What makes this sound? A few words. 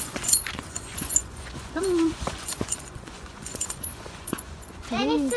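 child's voice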